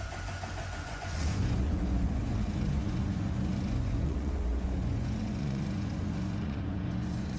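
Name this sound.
car engine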